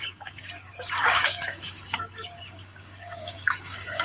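Hands groping and splashing in shallow paddy-field water while feeling for fish, with irregular small splashes and drips; the loudest splash comes about one and a half seconds in.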